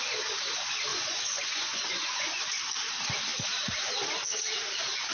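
Hands splashing in a plastic basin of water and handling stones, with short splashes and a few soft knocks against a steady background hiss.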